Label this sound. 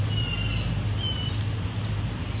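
bird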